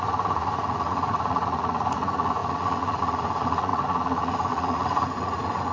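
Milling machine running steadily, its end mill cutting into a metal workpiece.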